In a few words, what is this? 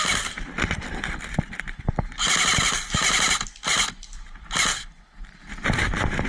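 airsoft gun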